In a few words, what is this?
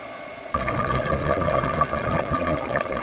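exhaled bubbles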